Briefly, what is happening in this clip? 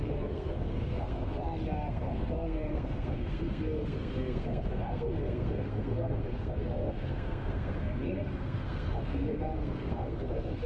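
Steady rush of wind on a motorcycle rider's microphone with the motorcycle's engine running at road speed, and a man's voice talking over it in snatches.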